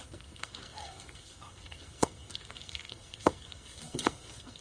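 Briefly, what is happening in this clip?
Cleaver slicing onion and tomatoes on a wooden chopping board.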